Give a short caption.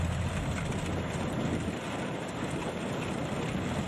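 Kubota combine harvester running under load as it cuts rice: a steady diesel engine drone with the clatter of its cutting and threshing works, growing slowly louder.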